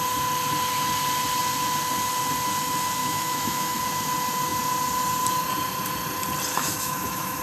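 Electric potter's wheel running at a steady speed: a constant high motor whine over a rough mechanical noise.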